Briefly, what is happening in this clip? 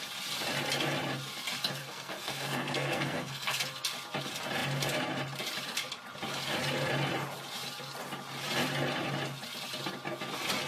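Small electric concrete mixer running while tipped, wet concrete sliding and pouring out of its drum into a wheelbarrow with a continuous gravelly rattle and patter of small stones, over a steady low motor hum.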